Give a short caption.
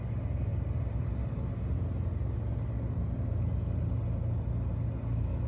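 Steady low rumbling drone of squid-fishing boats' diesel engines running at speed out to sea.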